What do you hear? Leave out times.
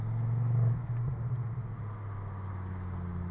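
Ford Focus ST 225 Mk2's turbocharged 2.5-litre five-cylinder engine and exhaust heard from inside the cabin.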